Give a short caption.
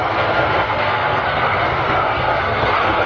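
Boeing 717's two Rolls-Royce BR715 turbofans on the landing rollout just after touchdown.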